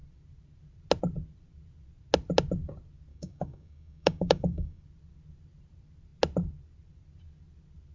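Sharp clicks with light knocks, in five short clusters of one to four, from someone working the computer, over a faint low hum.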